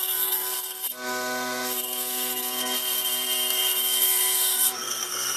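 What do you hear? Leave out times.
Nova Galaxi DVR wood lathe running with a steady motor whine while a bowl gouge cuts the inside of a spinning cedar-and-epoxy-resin bowl, a rough scraping hiss of shavings coming and going with each pass.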